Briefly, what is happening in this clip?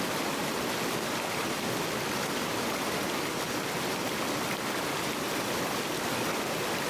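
Mountain stream rushing steadily over rocks.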